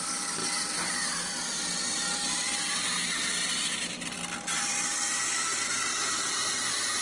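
Small electric motor of a motorized toy train engine whirring steadily as it runs along wooden track, with a brief dip about halfway through.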